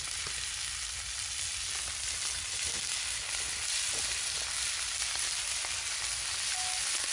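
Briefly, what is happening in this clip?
Pork belly sizzling in its fat on a cast-iron pot-lid griddle over a wood fire.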